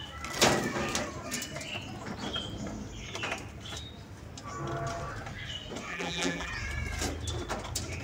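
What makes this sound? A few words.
parakeet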